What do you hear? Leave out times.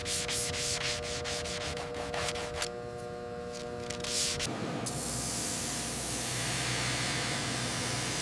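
Sandpaper rubbed by hand over a steel pistol slide in quick repeated strokes.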